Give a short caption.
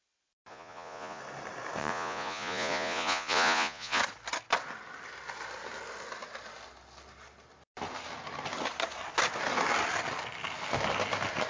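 Skateboard wheels rolling over rough pavement, broken by several sharp clacks of the board hitting the ground.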